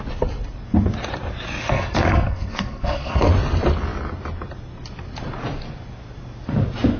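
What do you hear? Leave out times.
Handling noise close to the microphone: papers rustling and a few short wooden knocks and clunks.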